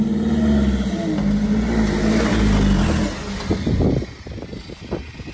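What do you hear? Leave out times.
The engine of a modified solid-axle Mahindra Thar off-roader running under load as it drives.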